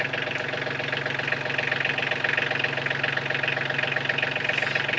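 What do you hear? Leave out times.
Compact tractor's diesel engine running steadily while its front loader lifts a log onto a sawmill bed.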